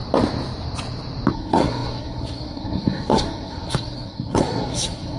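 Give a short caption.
Tennis balls struck with rackets and bouncing on a hard court.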